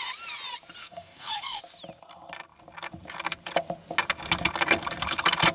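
Angle grinder with a cutoff wheel cutting the sheet-steel bulkhead of a van: a shrill squeal that slides down and up in pitch as the wheel bites the metal. The squeal breaks off about two seconds in and gives way to a rapid rattling clatter.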